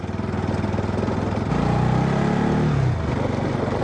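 Bajaj Pulsar motorcycle's single-cylinder engine running as it is ridden. Just under two seconds in the engine note swells louder for about a second and a half, then drops back.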